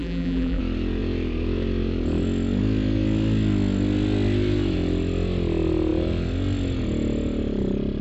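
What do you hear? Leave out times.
Husqvarna dirt bike engine revving up and down repeatedly, close up, as it pulls through shallow river water and up a muddy track.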